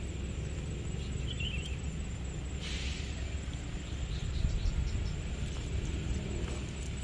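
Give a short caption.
Rural outdoor ambience.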